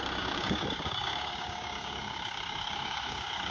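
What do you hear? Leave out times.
Kubota MU5502 tractor's four-cylinder diesel engine running under load as it pulls a two-bottom plough through hard, dry soil.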